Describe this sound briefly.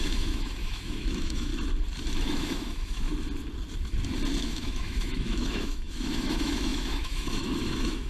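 Snowboard sliding and scraping over packed snow on a downhill run, with wind rumbling on the action camera's microphone.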